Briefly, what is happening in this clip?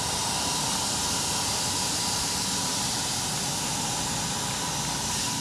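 SAB Goblin RAW 700 electric RC helicopter spinning down on the ground.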